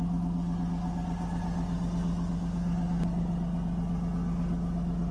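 A fishing boat's inboard engine running steadily at idle: a constant low hum with a fine rumble beneath it.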